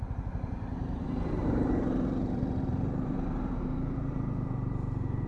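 Yamaha MT15's single-cylinder engine putting at a low idle with a pulsing beat, then pulling away and settling into a steady, louder running note from about one and a half seconds in.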